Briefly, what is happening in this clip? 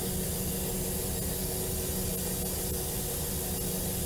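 Alco RS-8 diesel-electric locomotive's engine running steadily while the train is under way, a loud, even drone with a steady hum, heard close up from the cab doorway.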